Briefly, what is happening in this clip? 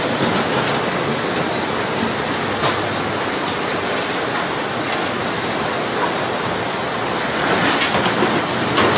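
Muddy flash-flood water rushing in a steady torrent.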